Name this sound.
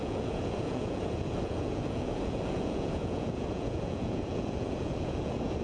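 vehicle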